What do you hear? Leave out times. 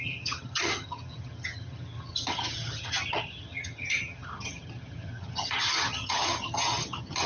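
Close-up eating sounds: a plastic spoon clicking and scraping as it breaks into a yogurt-covered samosa chaat, with wet squishing and mouth sounds of chewing.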